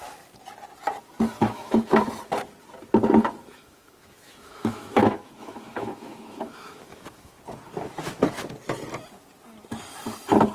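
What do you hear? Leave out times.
Honey frames being set one by one into a wooden Langstroth honey super.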